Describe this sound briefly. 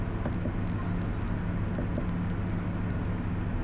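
Steady low hum over a haze of background noise, with a few faint scattered clicks.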